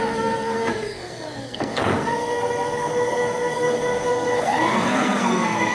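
Power X-axis table feed motor of a PM-940M milling machine running with a steady whine, noisy but serviceable. About a second in it winds down, a sharp click follows, and it starts again, then rises in pitch near the end as it speeds up.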